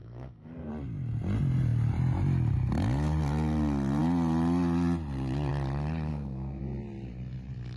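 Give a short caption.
Dirt bike engine revving and easing off as it is ridden hard around a motocross track, its pitch climbing and dropping with the throttle.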